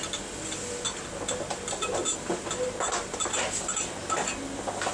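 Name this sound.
whisk mixer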